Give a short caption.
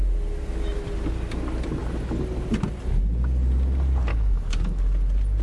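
Audi TT 8N's 1.8-litre turbocharged four-cylinder engine heard from inside the cabin while driving.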